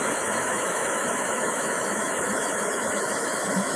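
Shallow stream water rushing over rocks in a small rapid, a steady, even rushing.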